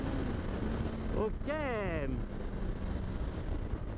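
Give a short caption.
Kawasaki ZX-10R's inline-four engine accelerating hard through the gears.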